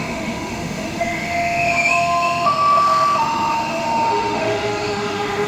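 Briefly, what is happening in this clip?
Electric commuter train running past on the nearby track: a steady rumble of wheels and cars, with several whining tones that step up and down in pitch.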